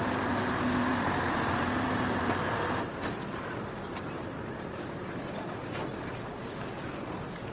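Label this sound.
engine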